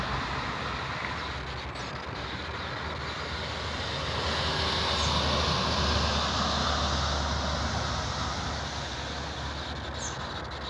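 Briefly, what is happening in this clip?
Road traffic passing: vehicles one after another, the noise swelling and fading in turn.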